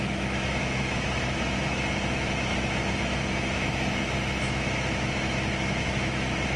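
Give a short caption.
Piper PA-28 Archer's four-cylinder piston engine and propeller droning steadily in descending cruise flight.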